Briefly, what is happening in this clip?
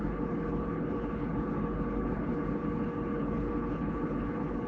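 Steady electrical hum with hiss: several fixed tones over an even noise floor, unchanging.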